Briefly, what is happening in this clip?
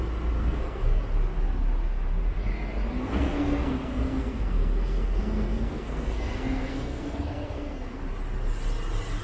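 Street traffic passing on the adjacent road: engines and tyres of cars and buses make a steady rumble.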